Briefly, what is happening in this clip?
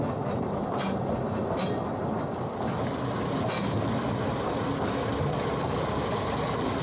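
Narrow-gauge train running along the track.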